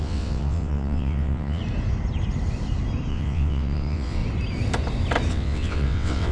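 Outdoor ambience: a low steady rumble with faint bird chirps, and a few short sharp sounds about four and a half seconds in.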